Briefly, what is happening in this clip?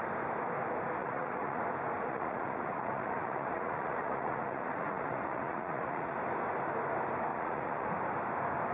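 Steady harbour background noise, an even wash of wind and water with no distinct events.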